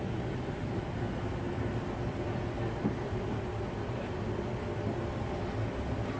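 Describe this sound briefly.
Steady mechanical rumble of airport ramp machinery and ventilation heard in a jet bridge at a parked airliner's door.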